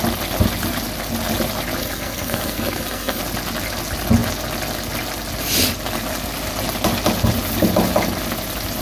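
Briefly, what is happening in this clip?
A pot of food boiling and bubbling steadily.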